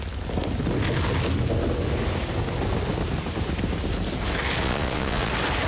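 Rushing wind with a low rumble, swelling louder over the last couple of seconds.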